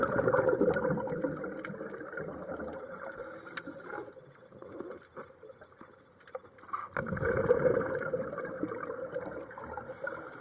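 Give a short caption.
A scuba diver breathing through a regulator underwater.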